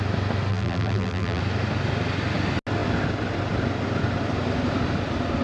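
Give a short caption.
Honda CB500X parallel-twin engine running under way, mixed with wind and road rush.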